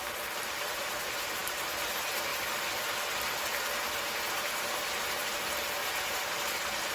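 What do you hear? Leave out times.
Steaks sizzling in a skillet, the pan juices bubbling, a steady hiss throughout. A few sharp clicks cut through it.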